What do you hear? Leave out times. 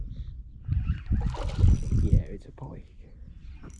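Wind rumbling on the microphone.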